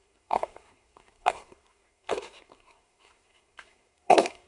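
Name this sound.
food crunching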